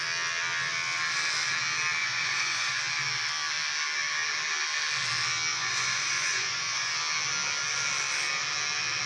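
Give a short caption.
Electric hair clippers running steadily while cutting hair.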